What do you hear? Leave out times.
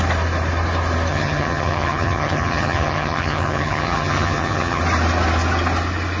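Bulldozer's diesel engine running steadily under load.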